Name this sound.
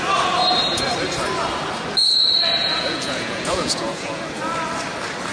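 whistle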